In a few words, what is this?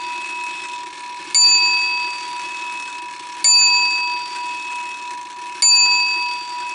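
bell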